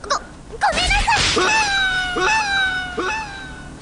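An anime character's long, high-pitched drawn-out wail, sliding slowly down in pitch with a few brief wobbles, heard faintly.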